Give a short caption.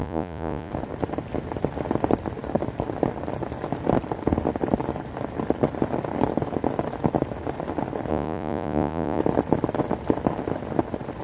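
Heavy rain falling steadily, a dense patter of countless drops striking close by.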